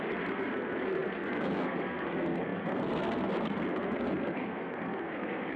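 Strong wind rushing over the phone's microphone, mixed with passing traffic on the bridge: a loud, steady roar with no breaks.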